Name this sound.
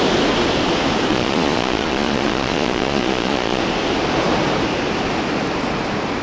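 wind noise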